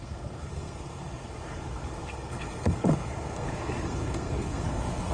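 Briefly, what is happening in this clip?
A heavy cleaver striking through fish onto a stone slab.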